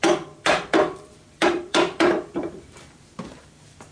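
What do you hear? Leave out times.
Steel tools and parts knocking and clinking against a steel angle plate and milling machine table while the plate is re-clamped.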